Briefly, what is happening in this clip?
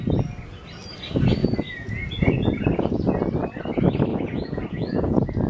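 Caged songbird singing a rapid, varied string of chirps and whistles, with a continuous low background din underneath.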